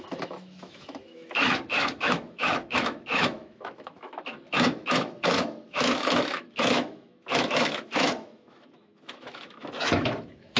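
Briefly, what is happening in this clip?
Cordless impact wrench run in a series of short bursts, tightening a rear shock absorber's mounting bolts, with metal tool clinks and knocks between the bursts.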